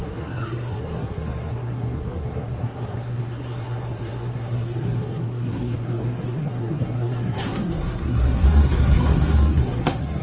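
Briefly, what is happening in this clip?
KONE glass elevator car travelling between floors: a steady low hum of the drive.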